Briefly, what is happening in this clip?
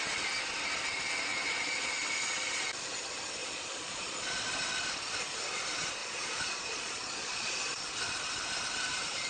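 Bandsaw blade cutting through thick round wooden slabs, a steady hiss of the blade in the wood.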